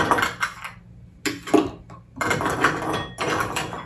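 Ice cubes clattering and crunching against one another as they are scooped up for a drink, in four bursts of rattling with short pauses between.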